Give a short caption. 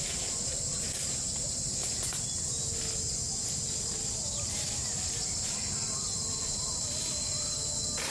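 Steady high-pitched insect chorus in tropical forest.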